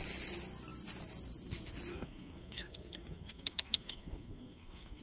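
Crickets chirping in a steady, continuous high-pitched trill. A few sharp clicks land in a quick cluster about three and a half to four seconds in.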